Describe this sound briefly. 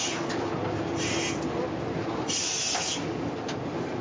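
Sprague-Thomson metro train pulling out of a station, heard from the driver's cab: a steady running rumble.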